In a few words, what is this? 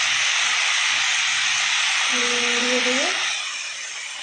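hiss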